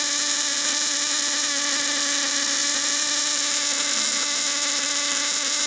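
Automotive ignition coil driven by a 12 V car relay wired in self-oscillation, running continuously: the relay's steady buzz mixed with the rapid crackle of high-voltage sparks arcing at the coil's terminal. The pulsed DC from the oscillating relay gives very frequent sparks.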